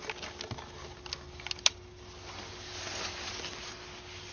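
Light clicks and rustling as a clamp meter's jaws are opened and closed around wires in the floor wiring harness and the meter is handled and set down on the floor padding, over a faint steady hum.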